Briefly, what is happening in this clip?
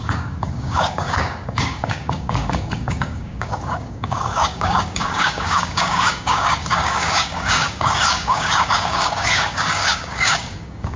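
Paintbrush stroking paint back and forth on a stretched canvas: a scratchy rubbing of bristles on the weave.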